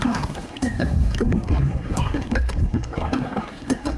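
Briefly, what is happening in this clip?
Wind buffeting the microphone in an uneven low rumble, with many small clicks and knocks scattered through.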